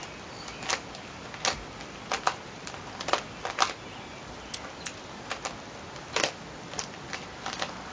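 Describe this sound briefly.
Rubik's 3x3 cube, lubricated with Vaseline, being turned quickly by hand.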